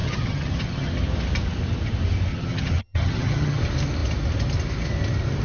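Steady low rumble of road traffic, dropping out completely for an instant about three seconds in.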